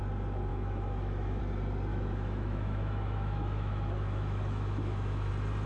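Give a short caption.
Engine of an open-cab work machine running steadily while it drives, heard from the seat as a loud, even low drone.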